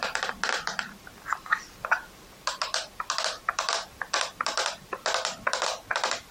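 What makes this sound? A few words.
fingernail tapping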